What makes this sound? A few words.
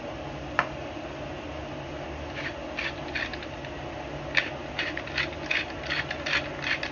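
pepper grinder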